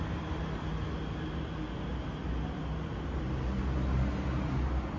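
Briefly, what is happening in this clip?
Electric MRT Purple Line metro train pulling into an elevated station, heard through the platform screen doors.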